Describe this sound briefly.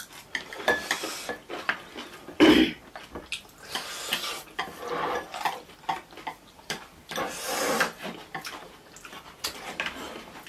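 Close-up eating sounds of chow mein: noodles slurped and chewed, with chopsticks clicking and scraping against china plates in irregular bursts.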